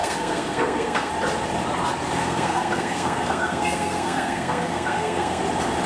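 Roller (calendar) heat transfer sublimation machine running: a steady mechanical hum with a constant tone from its heated drum and conveyor belt. A few faint clicks come in the first second.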